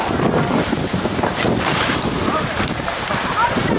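Wind buffeting the camera microphone in a steady rush, with faint voices of people and a few light clicks.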